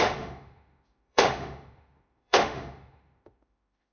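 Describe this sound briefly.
Sig Sauer P365 X-Macro 9mm pistol firing fifteen shots, each with a short echo off the range booth.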